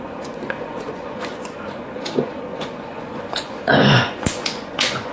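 A person pausing to take a drink: scattered small clicks and knocks of a drink container being handled, with one short, loud rush of noise about four seconds in, then a few more clicks.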